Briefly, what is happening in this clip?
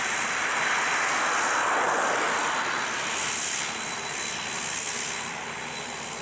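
Saab 340A's twin turboprop engines running at taxi power: a steady propeller drone under a high turbine whine.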